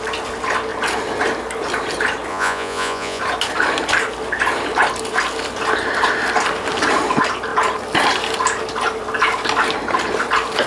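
A Dexter boning knife cutting and scraping raw chicken thigh meat away from the bone on a plastic cutting board: wet squelches with irregular light clicks and taps of the blade, over a steady hum.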